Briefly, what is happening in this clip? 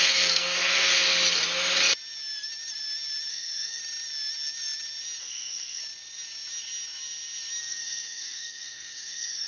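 A 4-inch angle grinder is switched on and grinds the cast-iron base of a mill column.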